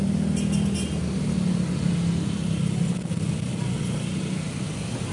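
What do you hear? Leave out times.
Motorcycle engine running in slow traffic, its pitch rising and falling a few times as the rider opens and eases the throttle. Surrounding traffic noise runs underneath.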